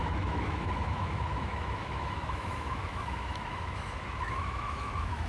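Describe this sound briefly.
Electric motor and gear drivetrain of a radio-controlled trail car whining steadily, its pitch wavering slightly with throttle.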